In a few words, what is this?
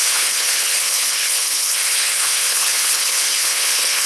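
angle grinder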